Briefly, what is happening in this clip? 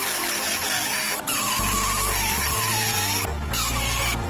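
Die grinder with a rotary burr grinding a steel steam-pipe bend in a vise, its whine wavering in pitch as the burr bites and frees.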